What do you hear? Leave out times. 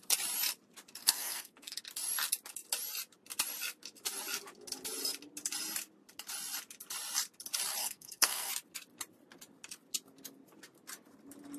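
Power ratchet running in a rapid series of short bursts, each a brief rising whir, as it backs out the 10 mm bolts holding an LS engine's oil pan.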